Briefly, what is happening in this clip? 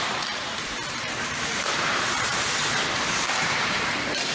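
Ice hockey play in a rink: a steady noisy wash of skating and arena ambience, with scattered sharp clacks of sticks and puck.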